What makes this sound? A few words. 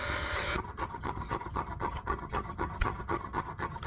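dog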